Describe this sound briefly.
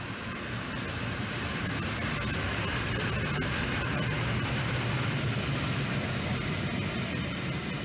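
LNER Peppercorn A1 Pacific steam locomotive 60163 'Tornado' and its support coach passing through on the main line.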